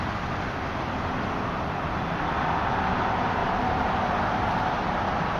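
Steady outdoor background rush with no distinct event, swelling a little about two seconds in and easing off near the end.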